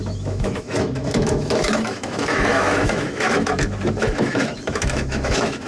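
Gas hose being pulled up and stowed in a caravan's slide-out kitchen compartment: irregular clicks and knocks of the hose and its fitting against the metal, with a rubbing scrape about two and a half seconds in.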